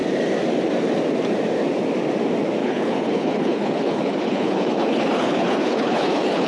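Ocean surf washing up over the sand, a steady rush.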